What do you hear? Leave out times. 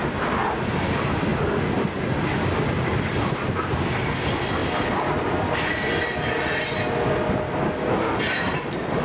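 Norfolk Southern freight train's hopper cars rolling past close by: steel wheels rumbling and clacking on the rails, with high-pitched wheel squeal coming and going several times.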